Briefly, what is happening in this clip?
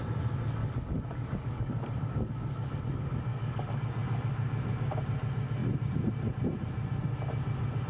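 Steady drone of a wooden Fifie herring drifter's engine as the boat runs under power, with wind buffeting the microphone and a few light knocks on deck.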